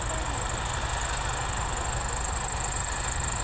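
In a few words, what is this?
tractor engine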